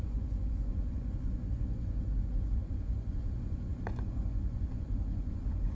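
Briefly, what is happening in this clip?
Tow truck engine idling with a steady low rumble, with a few faint clicks over it.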